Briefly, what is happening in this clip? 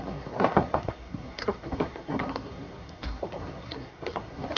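Close-miked mouth sounds of a person eating egg noodles: strands drawn into the mouth and chewed, with many short, irregular wet smacks and clicks.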